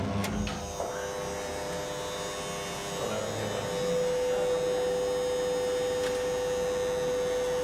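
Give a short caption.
Old geared elevator hoist machine set running from the control panel's up button.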